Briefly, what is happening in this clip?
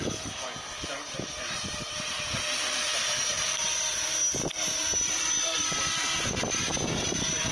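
Align T-Rex 550 electric RC helicopter in flight: a high motor-and-gear whine over the steady chop of the rotor blades. Its pitch and loudness sweep up and down as it manoeuvres.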